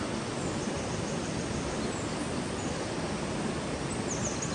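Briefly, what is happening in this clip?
Rhythmic rasping strokes of vegetables being grated by hand on a stainless-steel box grater into a wooden bowl.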